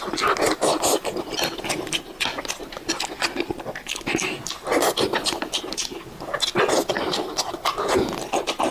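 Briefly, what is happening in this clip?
Close-miked mukbang eating sounds: a man chewing and slurping boiled dumplings in chili oil, with irregular clicks and scrapes of chopsticks on the plate.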